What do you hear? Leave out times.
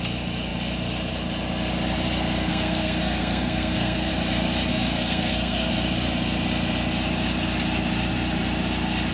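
Small petrol engine of a chipper-shredder running steadily while compost material is fed into its hopper, with scattered faint ticks over the engine hum.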